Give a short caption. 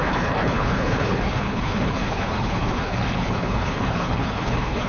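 Steady low rumble inside a car's cabin, with the car idling while parked.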